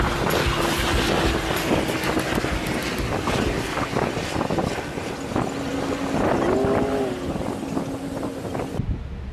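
Outdoor ambience dominated by wind buffeting the camera microphone: a fluctuating low rumble with scattered knocks and a steady low hum. About six seconds in comes a brief pitched sound that rises and falls. The high hiss cuts off suddenly near the end.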